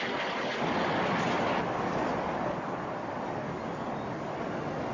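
Fighter jet flying past low, its engine noise a loud, continuous rumble and hiss.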